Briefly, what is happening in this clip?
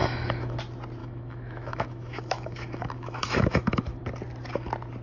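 Packaging being opened by hand.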